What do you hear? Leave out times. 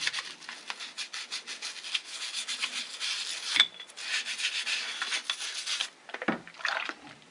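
Small brush scrubbing a cast metal part in a tub of foamy degreaser, in long runs of quick back-and-forth strokes with short pauses. A few sharp knocks of the part or tool against the tub.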